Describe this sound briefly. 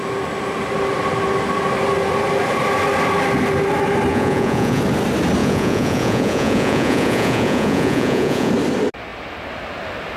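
A train passing close by at speed: a loud rush of wheels on rail.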